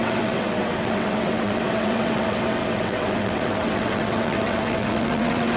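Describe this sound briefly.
Diesel engine of a loaded forestry forwarder running under load as the machine drives on tracked bogie wheels through soft, wet ground.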